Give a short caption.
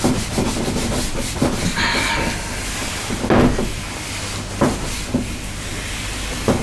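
Light rubbing and handling noise with a few soft knocks.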